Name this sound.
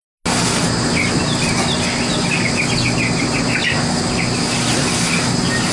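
outdoor ambience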